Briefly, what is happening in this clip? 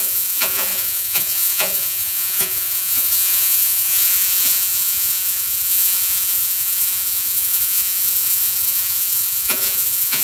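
Chuck steaks sizzling steadily in butter on a thick griddle, with scattered clicks and scrapes of metal utensils against the griddle as the steaks are turned and moved.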